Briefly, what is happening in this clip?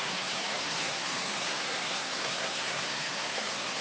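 Steady rain, an even hiss with no breaks or changes in level.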